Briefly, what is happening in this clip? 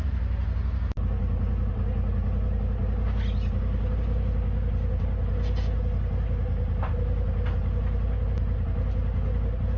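2020 Polaris RZR Pro XP engine idling steadily while it warms up before an oil change.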